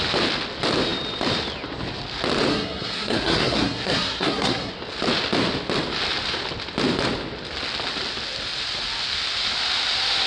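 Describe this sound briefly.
Fireworks display.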